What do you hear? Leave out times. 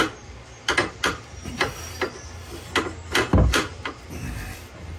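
Irregular metallic clicks and clinks of a hand tool working the engine-mount hardware of a motorcycle.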